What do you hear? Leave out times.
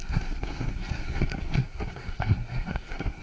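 Mountain bike rolling fast over a dry dirt trail: tyre noise on the hardpack with a constant run of small rattles and knocks from the bike over bumps, over a low rumble.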